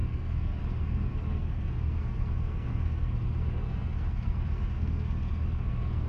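Passenger launch's engine running at a steady pace, a constant low drone.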